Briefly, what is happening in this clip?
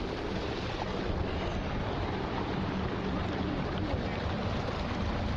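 Steady rush of water streaming down a water slide's chute during a ride down it, mixed with wind buffeting the microphone.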